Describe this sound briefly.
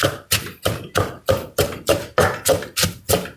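Pestle pounding chilies and shallots in an earthenware mortar.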